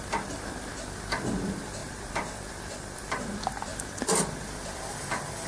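Large grandfather clock's movement ticking faintly, about one tick a second, with one louder click about four seconds in.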